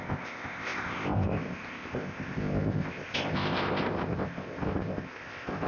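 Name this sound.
wind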